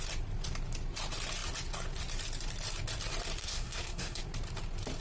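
Baking paper crinkling and rustling under hands pressing and spreading pizza dough on a tray: a quick, irregular run of short scratchy rustles over a low steady hum.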